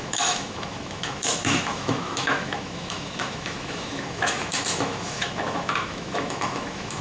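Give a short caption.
Small plastic Lego pieces clicking and tapping as they are picked up off a wooden table and pressed together, in irregular scattered clicks.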